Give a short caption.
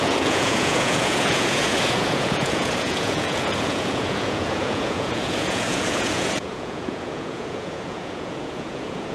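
Rain-swollen river gushing in spate, a steady rushing of fast water.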